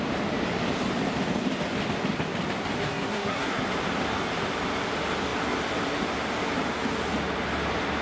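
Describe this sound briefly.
Freight train of intermodal container flat wagons, some loaded with tank containers and many running empty, rolling past: a steady, continuous rumble of wheels on rail.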